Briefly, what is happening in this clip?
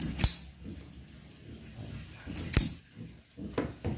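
Self-adjusting wire stripper working on an electrical wire's insulation.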